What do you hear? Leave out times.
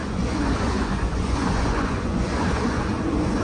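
Deutsche Bahn ICE high-speed train passing at speed.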